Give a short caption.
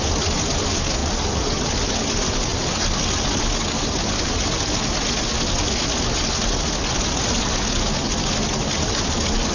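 Steady, even hiss of heavy snowfall.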